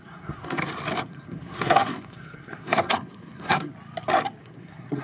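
Steel hand scraper, forged from an old file, scraping along the weathered planks of a wooden boat hull. Short rasping strokes come about once a second, six in all, as old paint and grime are scraped off the hull.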